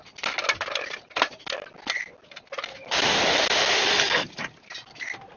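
A cordless battery-powered mini chainsaw runs in one burst of about a second and a half, a little past the middle, cutting into a tree branch. Scattered clicks and knocks from handling the saw and branches come before and after it.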